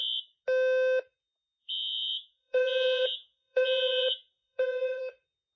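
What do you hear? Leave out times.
Fire alarm intelligent sounder bases (System Sensor B200S) sounding the temporal-3 evacuation code in alarm.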